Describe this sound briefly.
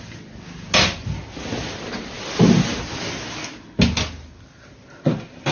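Handling noise from work on an electric room heater: a string of sharp clicks and knocks of small metal parts and tools.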